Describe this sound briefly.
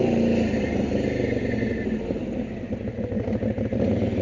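ATV engine running while the quad rides a dirt trail, its pitch rising and falling with the throttle.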